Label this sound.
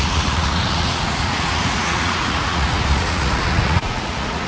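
ambient noise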